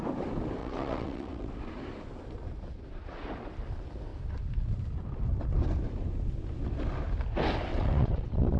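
Wind buffeting the microphone and a snowboard's edge scraping and hissing over packed snow during a descent. The rush swells with each turn, with a sharp swoosh of a harder edge turn about seven seconds in.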